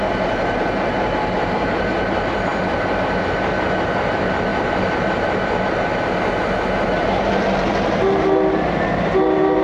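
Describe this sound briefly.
Diesel-electric freight locomotives running slowly past close by, pulling boxcars.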